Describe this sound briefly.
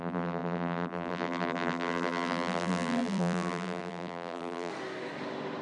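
Endurance race cars passing at speed one after another, about five loud fly-bys. Each engine note drops sharply in pitch as the car goes by, over the steady engine sound of other cars on the circuit.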